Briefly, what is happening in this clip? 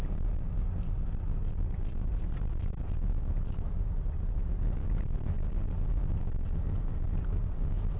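Steady low rumble inside a moving car on an unpaved dirt track: engine and tyre noise.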